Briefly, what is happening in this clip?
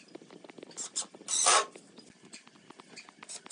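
Wooden knocks and clacks as pine hexagon boxes are shifted and set against each other.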